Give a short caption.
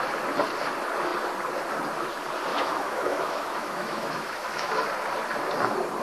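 Steady rushing wind noise on an outdoor webcam microphone, with a few faint, brief high ticks.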